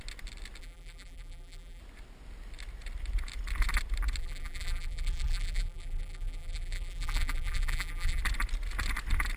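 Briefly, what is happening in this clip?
Alloy-framed Mongoose XR-350 mountain bike rolling fast along a rough dirt trail, its tyres crunching and its frame and chain rattling over bumps, over a steady low rumble.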